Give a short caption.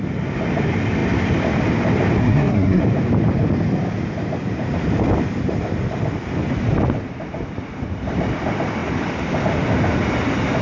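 Commuter electric multiple-unit train running past on the tracks below.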